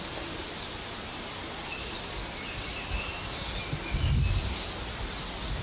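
Small birds chirping over and over in the background, above a steady hiss, with a short low rumble about four seconds in.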